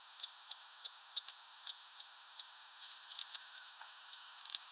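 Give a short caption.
Hawfinch cracking seeds in its heavy bill: irregular sharp clicks and cracks in clusters, with short pauses between them.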